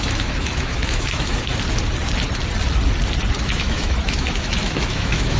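Hailstones falling and clattering on paving and the ground: a dense steady hiss with many sharp ticks of single stones striking. It cuts off abruptly near the end.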